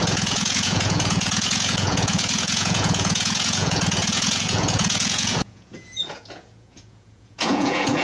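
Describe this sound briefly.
Zetor 6245 tractor's diesel engine running roughly with its intake manifold removed, uneven.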